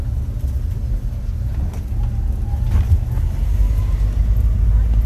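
Low, steady rumble of a car driving slowly, heard from inside its cabin.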